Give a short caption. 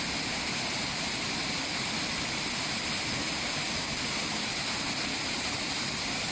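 Waterfall pouring over a rock face into a pool, a steady rush of falling water.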